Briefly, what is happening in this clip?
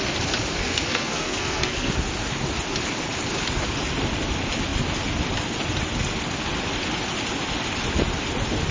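Heavy rain falling steadily, an even hiss of water on roofs and pavement.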